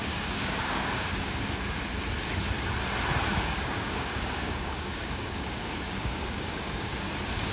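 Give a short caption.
Water jets of the Agam fountain splashing down into the basin.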